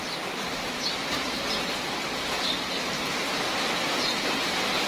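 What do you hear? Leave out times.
Steady rain falling into a shallow puddle on grass and gravel, a dense even patter.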